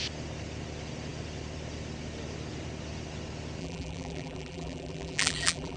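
A smartphone camera's shutter click sounds once, about five seconds in, over the steady drone of a light aircraft's piston engine and propeller in the cockpit.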